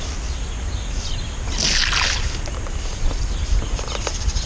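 Canoe drifting on a lake: a low steady rumble with faint water sounds around the hull and a few faint ticks, and one short hissing swish about two seconds in.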